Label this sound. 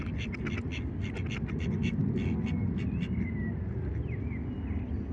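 duck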